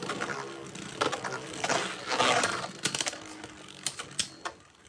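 Two Beyblade Burst spinning tops, Brave Valtryek and Salvage Valtryek, whirring and scraping around a plastic stadium, with repeated sharp clacks as they hit each other and the walls. The sound fades toward the end as the tops slow.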